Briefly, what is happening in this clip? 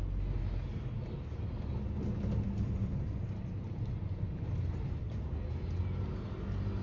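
Engine and road noise inside a moving London double-decker bus.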